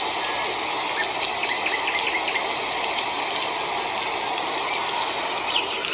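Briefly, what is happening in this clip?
Outdoor nature ambience: birds chirping and short insect-like trills over a steady rushing hiss.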